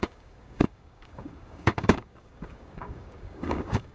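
A string of sharp, irregular knocks and bumps, about six strikes with a cluster just before the end, from climbing on a backyard playset while handling the camera.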